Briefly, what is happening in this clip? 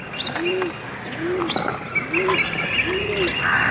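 Wild birds calling.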